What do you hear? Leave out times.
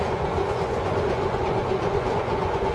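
Vintage R7A New York City Subway car running at speed, heard from inside the car. It gives a loud, steady rumble with the clickety-clack of its wheels on the rails, on a car whose wheels have flat spots.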